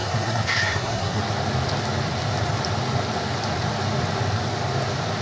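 Grated bottle gourd fritters deep-frying in hot oil in a kadhai: a steady sizzle, with one brief sharper burst just under a second in.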